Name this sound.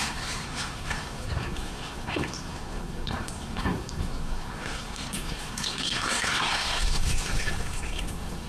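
paper towel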